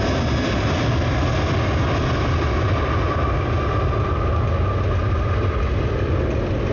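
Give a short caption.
Jet airliner engines running on or near the runway.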